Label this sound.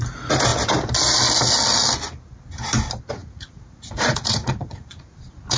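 model train locomotive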